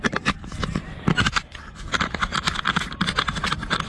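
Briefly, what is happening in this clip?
Handling noise on the camera: irregular scraping, rubbing and clicking against the microphone as the camera is held and moved, over a low rumble.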